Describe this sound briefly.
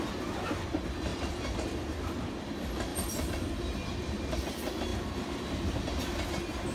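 Freight train of tank cars and covered hopper cars rolling steadily past at close range: continuous wheel-on-rail rumble with scattered clicks from the wheels on the track.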